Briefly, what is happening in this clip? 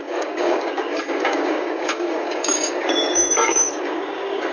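Steel spanner working a nut on a vehicle's front suspension arm: irregular sharp metallic clinks and taps of tool on nut and bracket.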